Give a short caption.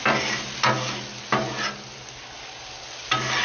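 Potato salad sizzling on a hot Blackstone steel flat-top griddle after a splash of white vinegar.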